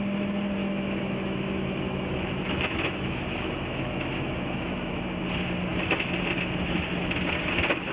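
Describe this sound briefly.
Scania N230UD Omnicity double-decker bus heard from inside the passenger saloon on the move: its diesel engine hums steadily, the note shifting in pitch a few times as the bus changes speed, over road noise and the rattle of interior panels and fittings.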